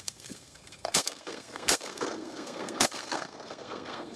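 Three shotgun shots, spaced roughly a second apart, each a sharp loud blast over steady background noise.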